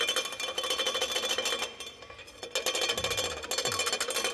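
Rear shock absorber of a Toyota SW4 shaken by hand, its broken cover rattling in rapid metallic clinks, in two bouts with a short pause about two seconds in. The cover has broken loose at its top mount, and this rattle is the rear-suspension noise the owner had been hearing.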